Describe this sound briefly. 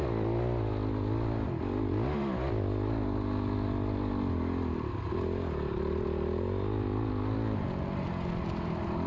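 Dirt bike engine revving up and down while being ridden, its pitch rising and falling repeatedly with throttle and gear changes.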